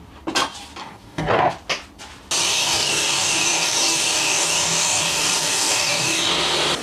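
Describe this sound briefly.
A few knocks.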